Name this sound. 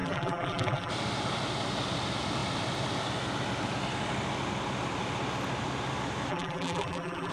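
fire engine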